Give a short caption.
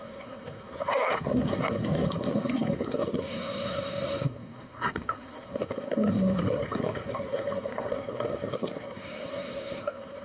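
Scuba regulator breathing heard underwater: a short hiss of inhalation through the regulator.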